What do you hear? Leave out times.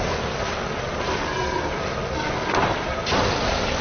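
Steady hum of a food-processing room with a few sharp knocks of a kitchen knife striking a plastic cutting board as a whole chicken is cut apart. A brief hiss follows the last knock.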